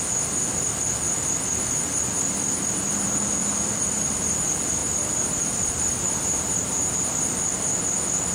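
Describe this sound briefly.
Steady, high-pitched insect chorus: a continuous shrill drone with a fine, fast pulse.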